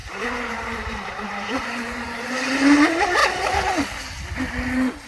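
Electric RC speedboat's motor, run on a 3S lipo, whining from across the water, its pitch rising and falling with the throttle and holding steady through a run, then dropping away near the end.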